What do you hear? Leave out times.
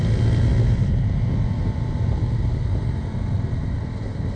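Honda CRF450RL dirt bike's single-cylinder four-stroke engine running under way.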